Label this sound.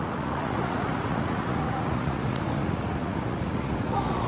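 traffic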